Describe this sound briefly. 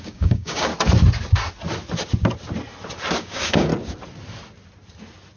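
Clothing rustling, with irregular knocks, scrapes and clicks of bodies and gear shifting on the plywood floor and walls of a small wooden shooting hut.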